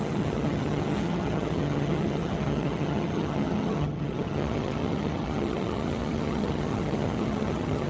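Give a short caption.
A Soviet VL10 DC electric locomotive stands with its machinery running: a steady hum and whir.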